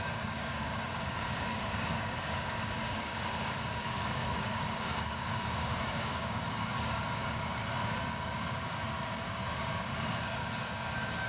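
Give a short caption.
Claas Lexion 770 TT combine harvester threshing rapeseed under load: a steady drone of engine and threshing machinery, with thin high whines from its drives over it.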